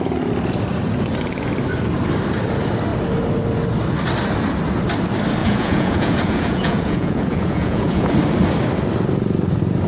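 Wind rushing over the microphone of a moving motorcycle, a steady rumble with road and traffic noise underneath.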